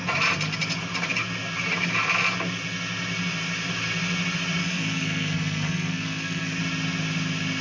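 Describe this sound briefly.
Rally car's engine idling steadily, heard from inside the cabin.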